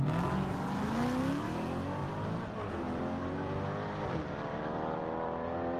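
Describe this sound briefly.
Drag-racing cars, the nearer a modified Dodge Charger Hellcat with a supercharged V8, held at steady revs on the starting line.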